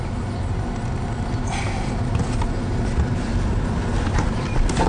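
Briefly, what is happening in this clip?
Steady low rumble with a few scattered clicks and knocks of a plastic interior trim panel being pried and pulled off its stuck retaining clips.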